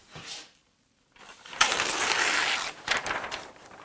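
A sheet of self-stick Post-it easel-pad paper being torn off the pad: one paper rip of about a second, past the middle, followed by a few short crackles of the loose sheet being handled.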